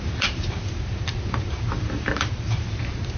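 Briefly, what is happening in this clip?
Irregular small clicks and taps of a diamond painting drill pen picking round drills out of a plastic tray and pressing them onto the canvas, over a low steady hum.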